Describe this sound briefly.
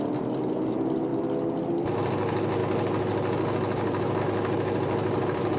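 Dirt-track race car engines running in the staging area, idling with occasional revs.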